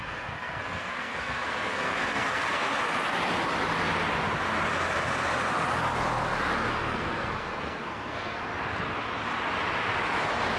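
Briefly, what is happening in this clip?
Cars passing one after another on a road, each rushing swell of tyre and engine noise rising and fading away, about four passes.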